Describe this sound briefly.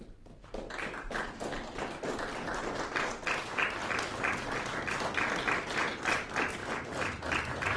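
Audience applauding.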